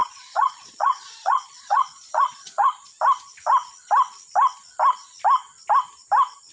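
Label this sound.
waterhen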